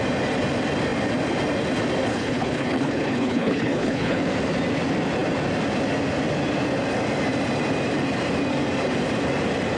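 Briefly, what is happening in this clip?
Norfolk Southern freight train's cars rolling past at close range: boxcars, a covered hopper and a lumber-loaded centerbeam flatcar. Their steel wheels run on the rails with a loud, steady rolling noise.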